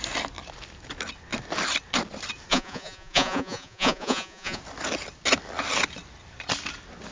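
Digging in soil: a blade repeatedly cutting and scraping into earth, in irregular strokes a few a second.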